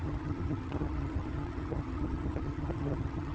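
Steady background hum: one constant tone over a low rumble, with a few faint clicks.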